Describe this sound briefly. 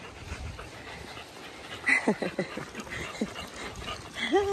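Dog whining in several short high cries.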